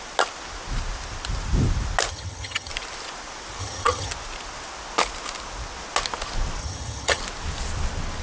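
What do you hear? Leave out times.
Hatchet chopping and splitting short birch logs.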